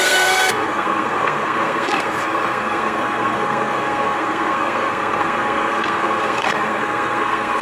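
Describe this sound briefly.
Electric wood router running at speed and cutting into a clamped wooden block.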